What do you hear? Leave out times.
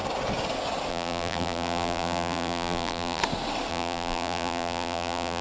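A railway locomotive running steadily, a continuous even noise.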